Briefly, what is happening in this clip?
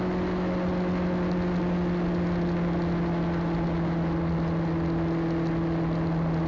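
Motorcycle engine droning at motorway cruising speed over wind and tyre noise.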